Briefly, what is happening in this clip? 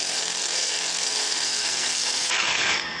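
MONTI MBX bristle blaster with a stainless steel wire belt running along a painted wooden frame, stripping the surface: a steady high hissing buzz of the spinning bristles striking the wood.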